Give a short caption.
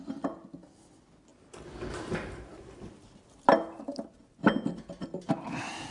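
Farmall H transmission input shaft assembly being pushed and worked by hand into the transmission housing: metal scraping and light clinks as the gears and bearing retainer seat.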